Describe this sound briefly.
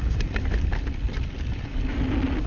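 Mountain bike riding down a dirt singletrack: a continuous low rumble of tyres over dirt and roots, with frequent clicks and rattles from the bike as it goes over bumps.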